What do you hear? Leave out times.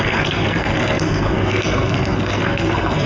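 Pedicure foot-bath whirlpool jets bubbling and churning the water steadily, over a steady low hum.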